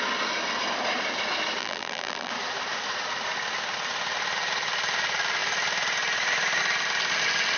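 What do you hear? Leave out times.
A procession of rail speeders running along the track one after another, their steel wheels on the rails and small engines making a steady running noise that swells as each car passes.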